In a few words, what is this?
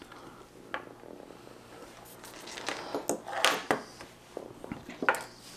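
tool handling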